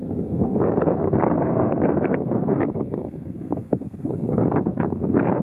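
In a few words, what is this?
wind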